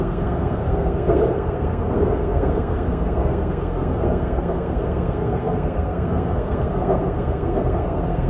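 BTS Skytrain electric train running: a steady rumble with a faint steady whine and a light knock about one and a half seconds in.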